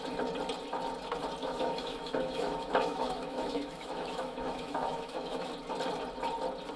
Mont-Saint-Guibert, Belgique - The gutter
It's raining since a long time. We are here at the town hall and the library. A gutter is making strange noises with the rain. This is recorded with two contact microphones sticked on each side of the gutter.
Mont-Saint-Guibert, Belgium